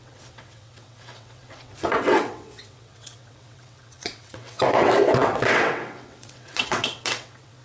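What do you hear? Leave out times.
Many light clicks and taps from hands working inside a plastic disco-ball light housing among its circuit boards and wires.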